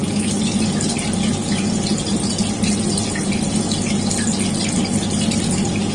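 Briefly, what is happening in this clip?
Reef aquarium water circulating: a steady fine trickle and fizz of water and small bubbles over a low, even pump hum.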